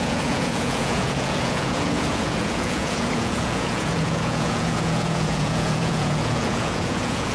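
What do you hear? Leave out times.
Steady rush of flowing water.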